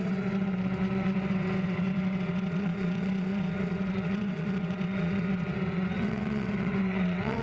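Quadcopter drone's motors and propellers buzzing steadily at a high pitch, the pitch shifting and wavering near the end as the drone manoeuvres.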